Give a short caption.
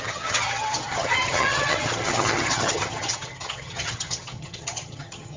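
Indistinct voices of several people talking in a room, with scattered short clicks and knocks and a steady low hum underneath.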